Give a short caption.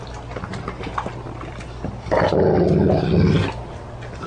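A dog growling low over raw pork it is chewing.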